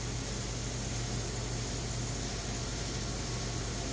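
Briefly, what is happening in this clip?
HP Multi Jet Fusion 5200-series 3D printer running a build: a steady low hum with an even hiss over it, unchanging throughout.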